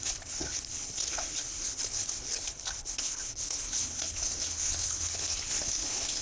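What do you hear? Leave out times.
Pig lying in straw giving low grunts, among close rustling of straw and hands rubbing its coat.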